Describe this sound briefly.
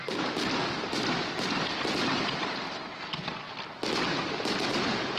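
Starmine fireworks barrage: aerial shells launching and bursting in quick succession.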